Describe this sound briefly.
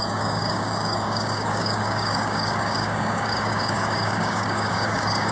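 Insects chirping in a steady, fast-pulsing chorus.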